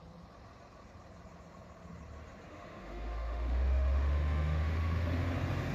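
Isuzu tilt-tray tow truck's diesel engine running as it drives off loaded. A low rumble grows much louder from about three seconds in as the truck comes close past.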